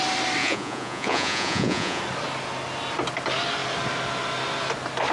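Electric window motors of a 2006 Renault Kangoo running as the side windows are powered down and up. There are several short runs, each ending in a click or knock as the glass stops, and another run starts near the end.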